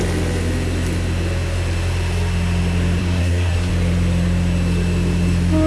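Film score: a low, steady sustained drone, with a held brass note coming in near the end.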